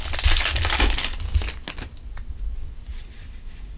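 Foil trading-card pack wrapper crinkling and cards rustling and sliding against each other as they are handled, busiest in the first two seconds and then fainter, scattered rustles.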